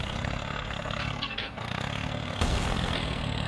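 Tractor engine running steadily at idle, with a brief louder burst of noise near two and a half seconds in.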